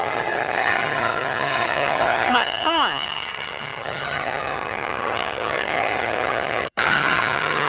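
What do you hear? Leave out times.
Youth basketball game in a gymnasium: a basketball bouncing on the hardwood floor and sneakers squeaking several times as players cut and stop, over the chatter of spectators' voices.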